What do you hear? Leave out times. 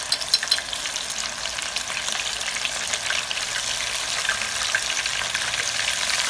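Hot oil sizzling and crackling steadily as breaded sticks deep-fry in a steel pot.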